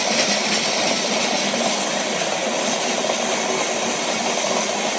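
Freight train cars rolling past close by at a steady speed, giving a continuous noise of wheels on the rails.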